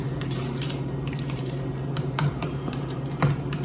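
A spoon stirring a thick ketchup, brown sugar and mustard topping in a small glass bowl, with irregular light clicks and taps of the spoon against the glass over a steady low hum.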